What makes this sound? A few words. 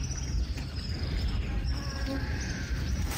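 insects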